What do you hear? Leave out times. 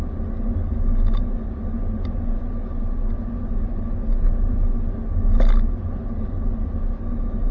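Car driving at road speed, heard from inside the cabin: a steady low rumble of engine and tyres on the road with a faint steady hum.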